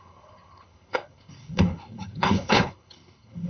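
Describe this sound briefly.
Hard plastic parts of a barcode scanner stand knocking and clicking as the holder cradle is handled and pushed onto the top of its gooseneck.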